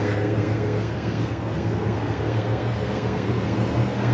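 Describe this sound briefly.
A pack of Thunder Bomber stock cars racing on a dirt oval, their engines running together in a steady drone.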